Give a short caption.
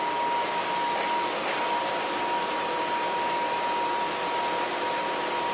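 Steady, loud machinery noise in a printing-plant pressroom: an even hiss and hum.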